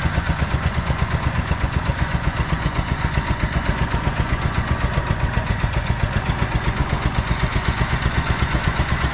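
Massey Ferguson turf tractor's three-cylinder diesel engine running rough with a rhythmic pulsing beat, firing on only two cylinders because its fuel system is blocked up. Near the end the beat evens out into a steadier run.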